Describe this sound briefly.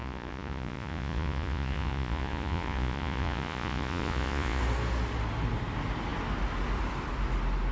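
Road traffic.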